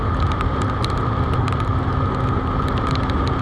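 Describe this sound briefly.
Wind and wet-road noise with the Benelli TNT25's single-cylinder engine running at highway speed.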